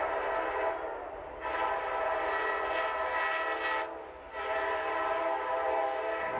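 Diesel freight locomotive's multi-tone air horn sounding for a grade crossing: a long blast that ends about half a second in, then two more long blasts with short breaks between them. A low rumble comes up near the end.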